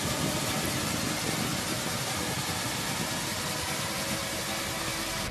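Steady rumbling rush of air over a phone's microphone as the phone whirls round taped to a spinning ceiling fan blade, with a faint hum from the fan.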